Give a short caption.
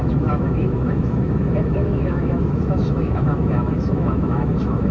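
Steady roar of jet airliner cabin noise, engines and airflow heard from a seat by the window, even and unchanging throughout. Faint, indistinct voices of people talking in the cabin run under it.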